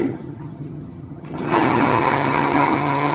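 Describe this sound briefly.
Electric mixer grinder with a steel jar: a click.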